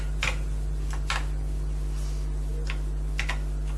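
About six separate keystrokes on an Acorn Electron's keyboard, irregularly spaced as commands are typed in, over a steady low electrical hum.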